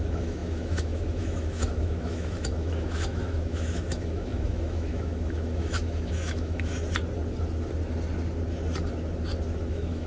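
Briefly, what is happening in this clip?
Pocket knife slicing chips off a block of basswood: a run of short, irregular cuts and snicks while the waste wood is roughed away. A steady low hum lies underneath.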